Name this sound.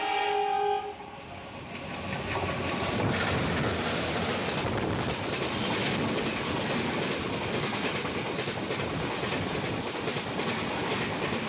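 passing train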